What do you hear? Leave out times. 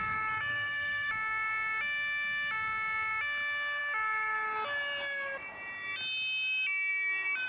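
Several two-tone emergency sirens (German Martinshorn) from police and fire-service vehicles, each switching back and forth between two notes, overlapping out of step, over engine and tyre noise as the vehicles pass.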